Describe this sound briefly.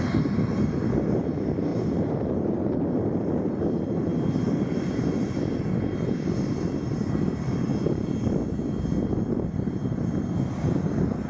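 Pilatus PC-24 business jet taxiing, its two Williams FJ44-4A turbofan engines running at low taxi power: a steady rumble with a high-pitched whine on top.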